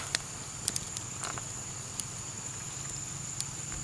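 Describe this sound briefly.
Small wood campfire crackling, with scattered sharp pops and snaps, over a steady high-pitched insect drone.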